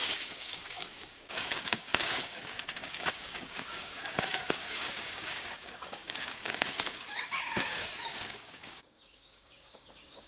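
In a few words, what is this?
rustling leaves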